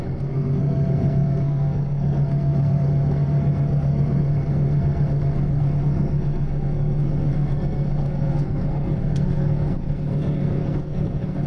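Diesel limited-express railcar accelerating away from a station under power, heard from inside the passenger cabin. Its engine drone steps up in pitch at the start and then holds steady over the running noise of the train.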